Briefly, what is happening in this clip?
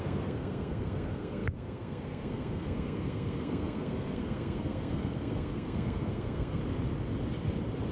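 Ocean surf breaking and washing over a rocky shore, with wind buffeting the microphone.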